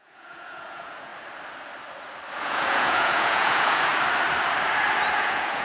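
A steady rushing noise fades in, then steps up much louder about two and a half seconds in and holds.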